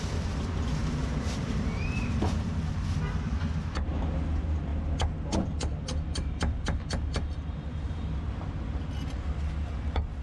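Steel cleaver chopping crispy roast pork belly on a thick wooden chopping block, in two quick runs of sharp chops at about five a second. Beneath it runs a steady rumble of street traffic.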